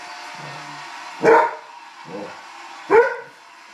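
A red setter barking at a balloon: two sharp barks, about one and a half seconds in and again about three seconds in.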